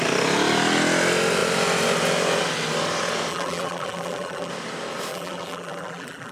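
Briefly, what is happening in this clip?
A motor vehicle passing close by.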